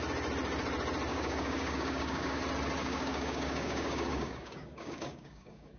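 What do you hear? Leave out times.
Tajima multi-head embroidery machine running, stitching with a fast, even chatter.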